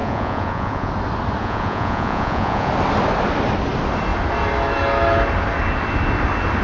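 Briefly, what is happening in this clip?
Diesel commuter train passing.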